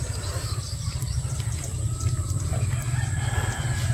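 A rooster crowing faintly, one long drawn-out call near the end, over a steady low rumble.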